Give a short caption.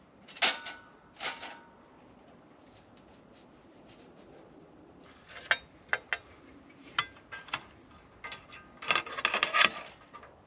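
Rummaging in a kit bag: fabric rustling and scraping, a long zip-like rasp, and scattered knocks and clinks, with one brief metallic ring, as camp-cooker parts are handled and unpacked.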